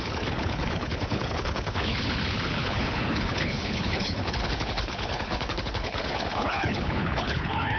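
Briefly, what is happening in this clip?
Battle soundtrack.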